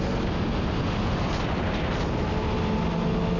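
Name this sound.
motorcycle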